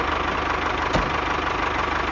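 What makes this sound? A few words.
model tractor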